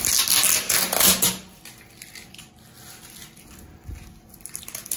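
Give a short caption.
Black plastic bin bags and clear plastic film being pulled and crinkled off a glued plywood scarf joint, in several spells of rustling.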